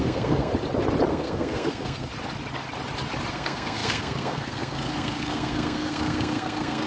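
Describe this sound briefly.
The motorcycle engine of a Philippine tricycle running steadily while underway.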